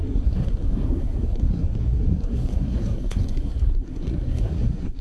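Wind rumbling on the microphone, loud and steady, over water lapping and small splashes around a capsized plastic kayak hull as a person moves beside it in the water.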